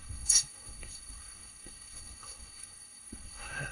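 Light handling noise on a workbench: a few scattered clicks and soft knocks with the rustle of a fleece sleeve as hands reach across and move things around the laptop.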